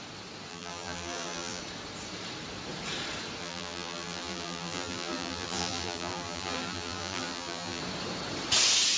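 A 48-cavity PET preform injection moulding machine running its cycle, a steady mechanical rumble and hum. About eight and a half seconds in there is a sudden loud hiss that fades away over about a second.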